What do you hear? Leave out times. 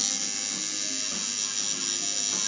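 Coil tattoo machine buzzing steadily as the needle works ink into skin.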